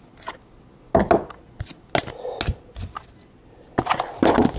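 Scattered light clicks and knocks of hands handling a framed trading card and card boxes, with a quick cluster of knocks near the end.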